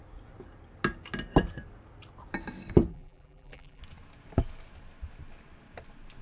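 Eating utensils clinking and scraping against ceramic and glass dishes as food is served onto a plate of rice. There is a cluster of sharp clinks, some briefly ringing, about one to three seconds in, and one more knock later.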